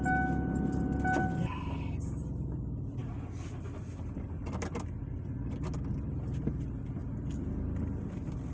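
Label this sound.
car chime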